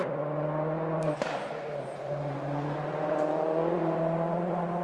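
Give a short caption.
Turbocharged four-cylinder World Rally Car engines at full throttle as several rally cars pass in turn, the first a Ford Focus RS WRC. The pitch steps with each rapid gear change and is cut off sharply a few times, where one pass ends and the next begins.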